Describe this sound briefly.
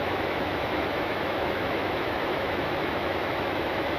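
Steady rushing air noise of a Boeing 747-8 flight deck in cruise, unbroken and even, with a faint steady hum under it.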